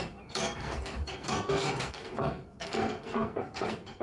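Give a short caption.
Liquid splashing and dripping as a cast-iron cone pulley is lifted out of a pot of de-rusting solution and wiped with a sponge over a tub of water.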